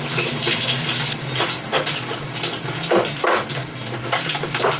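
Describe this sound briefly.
Hard objects clinking, knocking and clattering as they are handled, irregularly, with a few louder bursts of clatter. A faint steady low hum runs underneath.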